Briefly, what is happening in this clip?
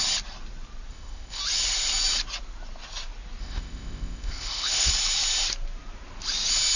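Bosch cordless drill boring pilot holes into a wooden board.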